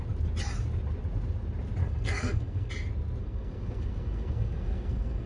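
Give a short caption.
Road vehicle driving along: a steady low engine and road rumble, with a few sharp clicks or knocks.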